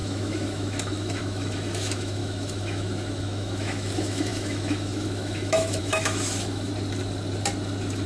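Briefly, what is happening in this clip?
Milky carp soup boiling in a stainless steel stockpot while a metal scoop dips into it, with a few sharp clinks of metal on the pot and strainer, over a steady low hum from the hob.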